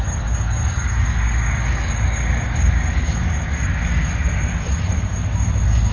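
Crickets trilling steadily in a single continuous high-pitched tone, with a low rumble underneath.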